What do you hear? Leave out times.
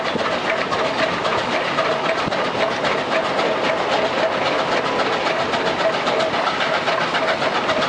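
Steam locomotive hauling a passenger train at speed, working hard: a loud, steady, continuous rush of exhaust and running noise.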